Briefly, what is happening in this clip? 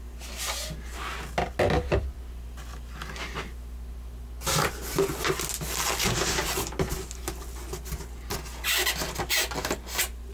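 Packaging being unpacked and handled.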